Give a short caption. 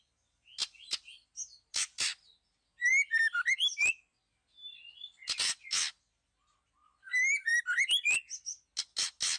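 White-rumped shama singing in full voice.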